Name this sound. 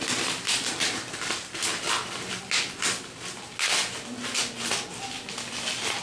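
bubble wrap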